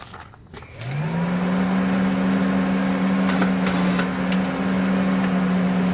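Electric ATV winch motor spinning up about a second in and then running with a steady hum, paying out its steel cable, with a few light clicks midway.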